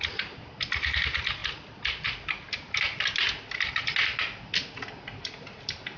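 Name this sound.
mechanical keyboard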